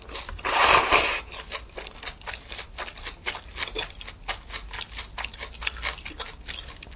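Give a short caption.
Close-miked eating sounds.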